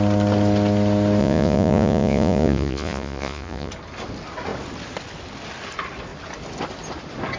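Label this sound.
ship horn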